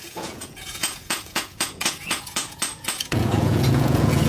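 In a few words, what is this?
hammer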